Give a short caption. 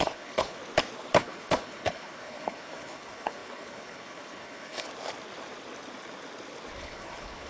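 A knife chopping through ginger onto a thick round wooden chopping board: sharp knocks in short runs, with pauses between. Behind them is the steady rush of a stream.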